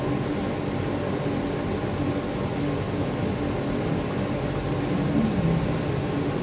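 Steady low hum and hiss of room background noise, with no distinct events.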